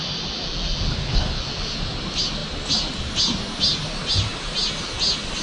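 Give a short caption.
Insects singing in the summer trees.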